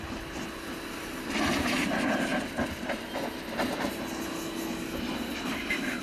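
Huter W105-GS electric pressure washer running with a steady hum while its high-pressure jet hisses and spatters against a car tyre and steel wheel rim. The spray noise gets louder and more uneven about one and a half seconds in.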